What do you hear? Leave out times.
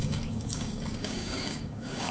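Hands handling a smartphone and its packaging: several sharp clicks and taps scattered through.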